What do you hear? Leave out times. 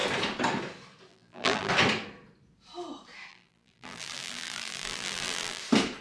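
Handling noise as a new countertop microwave is lifted from its cardboard box and set in place.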